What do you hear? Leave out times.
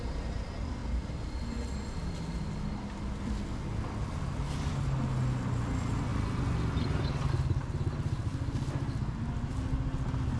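Steady low rumble of road traffic, engines passing and drifting in pitch.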